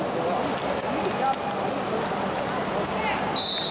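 Youth basketball game in a gym: a ball bouncing on the court, with short high shoe squeaks about a second in and again near the end, over steady background chatter from players and spectators.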